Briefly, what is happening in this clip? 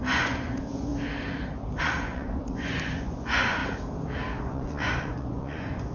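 A person breathing hard and heavily while climbing uphill, out of breath.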